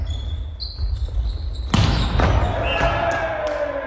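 Volleyball being played on a wooden gym court: one loud, sharp hit of the ball about two seconds in that echoes through the hall. Short high sneaker squeaks on the floor come before it, and a long falling call follows.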